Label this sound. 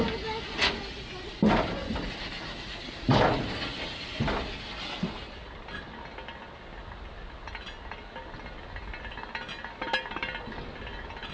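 knocks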